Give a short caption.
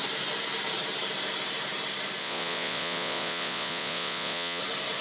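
Torch of a KASRY CNC pipe-cutting machine cutting a rotating steel pipe.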